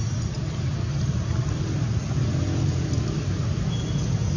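Steady low background rumble with an even hiss, the kind of outdoor noise bed that distant road traffic or wind on the microphone gives; no monkey calls stand out.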